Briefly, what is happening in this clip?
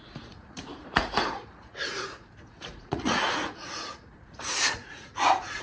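A man breathing hard through a set of burpees.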